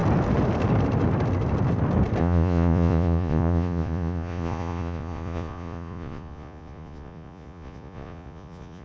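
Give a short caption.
Heavy wind buffeting on the microphone of a moving vehicle, with road and engine noise underneath.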